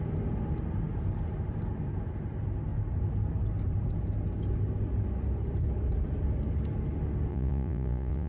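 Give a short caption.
Steady low drone of engine and tyre noise inside a VW California camper van's cabin while driving, with a few faint clicks.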